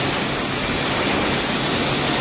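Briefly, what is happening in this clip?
Rotational moulding machine running in the factory.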